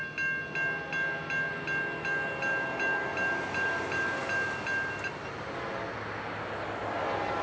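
Railroad grade-crossing bell striking steadily, about two and a half strikes a second, then falling silent a little past halfway. Near the end the horn of the approaching Amtrak P42DC locomotive begins sounding, quieter than the bell.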